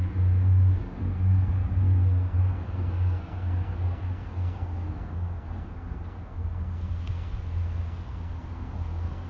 karl-heine-platz auf einer tischtennis-platte. vater & kind auf dem spielplatz, gitarrenmusik aus dem eckhaus schräg rüber. autos.